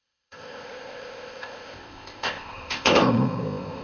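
Elevator electromagnetic drum brake clacking: a couple of light metal clicks, then a loud clack about three seconds in that rings on briefly, over a steady hum.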